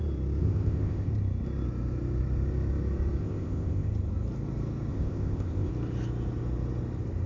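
TVS Raider 125's single-cylinder engine running steadily as the motorcycle rides along, mixed with a rumble of wind on the microphone.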